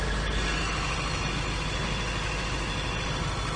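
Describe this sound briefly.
Sailboat's inboard engine running steadily, a low even hum.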